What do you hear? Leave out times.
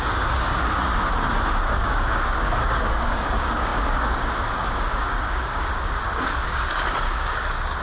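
Wind rumbling on the microphone over a steady rushing noise.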